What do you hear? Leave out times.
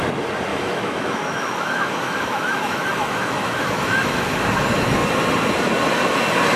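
An East Midlands Railway Class 158 diesel multiple unit runs past.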